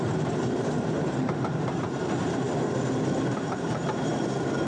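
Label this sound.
diesel locomotive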